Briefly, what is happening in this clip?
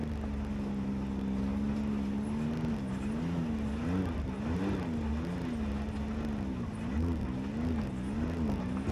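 Can-Am X3 side-by-side's turbocharged three-cylinder engine running as it drives the trail.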